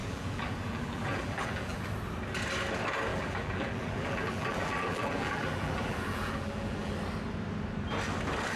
Sec., Huanhe W. Rd., Banqiao Dist., New Taipei City - The construction site
The construction site, Traffic Sound
Zoom H4n +Rode NT4